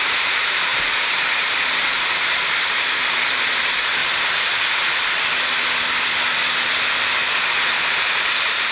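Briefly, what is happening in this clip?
Norfolk & Western 611, a J-class 4-8-4 steam locomotive, blowing off steam from the top of its boiler.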